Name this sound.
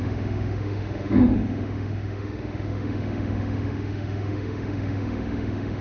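machine hum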